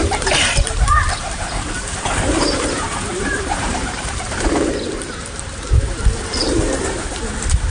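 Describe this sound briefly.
Domestic pigeons cooing over and over, short low calls following one another throughout. A few low rumbles on the microphone break in at intervals.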